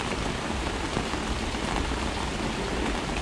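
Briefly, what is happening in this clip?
Steady rain falling, with scattered single drops standing out.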